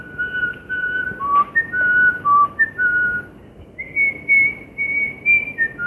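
A person whistling a tune: a string of short held notes that step up and down in pitch, sitting higher for a stretch in the middle.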